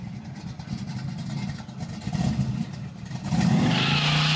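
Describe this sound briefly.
1986 Chevrolet Monte Carlo SS small-block V8 doing a burnout on drag radials.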